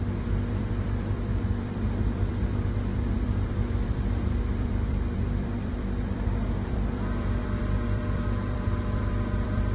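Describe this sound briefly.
Steady low electrical hum with a faint hiss from a desktop computer rebooting.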